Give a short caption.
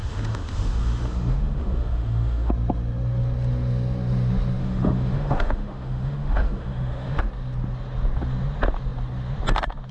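Jet ski engine running at speed, its pitch rising and falling with the throttle, with repeated sharp thumps of the hull slapping over choppy water and a rush of spray.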